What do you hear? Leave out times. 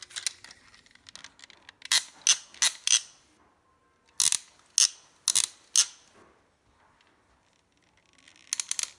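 Plastic toy robot-arm grabber clacking as its trigger is pulled and released and the claw snaps open and shut: sharp clacks in quick runs of about four, with a few scattered single clacks later.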